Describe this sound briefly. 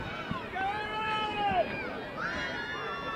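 Distant shouting voices: several short, high-pitched shouted calls.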